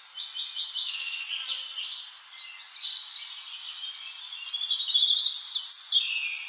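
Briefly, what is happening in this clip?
A songbird singing.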